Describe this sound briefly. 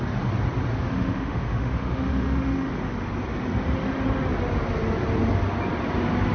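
Continuous engine and traffic rumble from motor vehicles.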